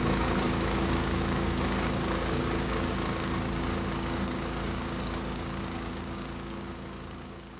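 Small boat's engine running steadily under way, with a rush of water and wind over it. It fades out toward the end.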